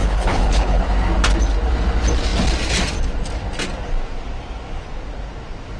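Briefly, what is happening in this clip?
Loud running noise of a moving Amtrak Superliner train heard in the passage between cars.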